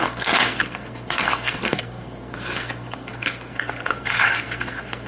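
A Hot Wheels car's plastic blister and cardboard card being pried and torn open by hand: irregular crackling and crunching, with the loudest bursts about half a second in and near the end.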